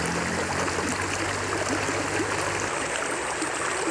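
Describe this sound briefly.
Shallow river running over rocks and pebbles: a steady rush of flowing water.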